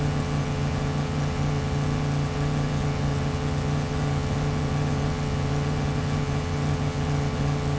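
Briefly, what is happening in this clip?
Steady electrical mains hum with a stack of overtones and an even hiss, unchanging throughout. It does not change when the picture cuts, so it is noise on the transfer's soundtrack rather than sound from the filmed scenes.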